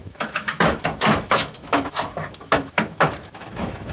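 Wiring-harness connectors and cable bundles being pulled off a projection TV's circuit board: an irregular run of plastic clicks, rattles and scrapes as the plugs come loose and the wires are handled.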